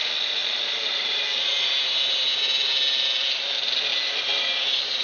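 Angle grinder with a cutoff wheel cutting into a bent steel frame tube held in a vise, hand-coping the tube end: a steady, high whine that holds without a break and stops at the very end.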